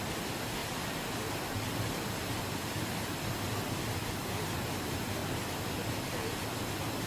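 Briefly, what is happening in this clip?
Water plunging over Niagara Falls: a steady, dense rush of falling water.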